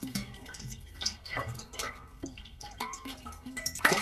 Sound effects > Objects / House appliances
old metal kettle with liquid shaking
Shaking an old, battered metal kettle with shallow water inside, resulting into nice pitch deformations. Recorded with Zoom H2.
kettle, liquid, metal, shaking